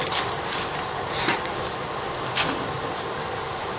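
Simple mountain bike suspension fork, with no sealed oil or air, being worked by hand at the handlebar, giving a few short clicks and knocks. Its inner tubes are freshly greased.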